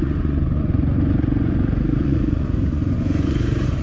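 Dirt bike engine running steadily.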